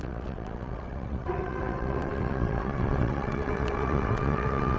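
Wind rumble on the microphone of a moving e-bike. About one and a half seconds in, a sustained chord of several steady tones comes in over it and holds.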